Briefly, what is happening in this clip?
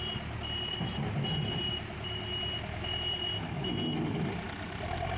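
Escorts backhoe loader's diesel engine running as the machine moves along a gravel track.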